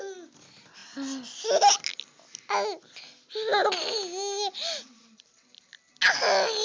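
Baby laughing and babbling in about five short bursts, high-pitched and rising and falling.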